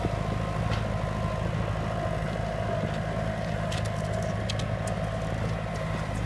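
Lamborghini R1.55 compact tractor's diesel engine running steadily at low revs, with a few sharp clicks about three and a half to four and a half seconds in.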